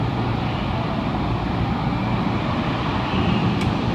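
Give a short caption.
Steady low rumble with a fainter hiss above it: unbroken background noise with no distinct event.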